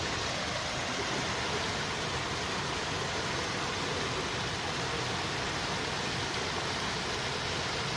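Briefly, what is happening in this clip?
Steady, unchanging rushing noise with no distinct events, even in loudness throughout.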